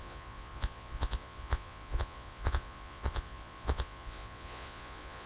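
Fingertips tapping and picking at a plush teddy bear's hard plastic eyes close to the microphone, making about a dozen sharp, irregular clicks in the first two-thirds.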